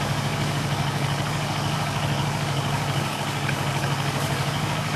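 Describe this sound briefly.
Motorcycle engine idling steadily with a low, even tone.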